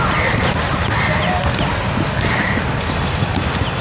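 A football being kicked back and forth in a passing drill on grass: scattered, irregular thuds, with faint distant voices.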